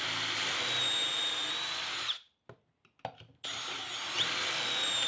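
Milwaukee 18V cordless drill spinning a stepped pocket-hole bit into a wooden rail held in a Kreg K4 pocket-hole jig, drilling pocket holes. There are two runs of about two seconds each with a short pause between, each a steady high motor whine over the noise of the bit cutting.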